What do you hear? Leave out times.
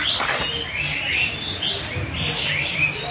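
Small birds chirping over and over in short, falling calls.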